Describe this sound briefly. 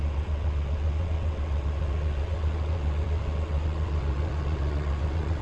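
Mercedes Actros 1843 tractor unit's straight-six diesel idling with a steady low hum.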